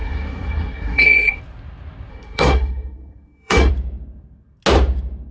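Shot-timer start beep, then three shots from a Taurus 889 .38 Special revolver about a second apart, each with a long echoing tail from the indoor range.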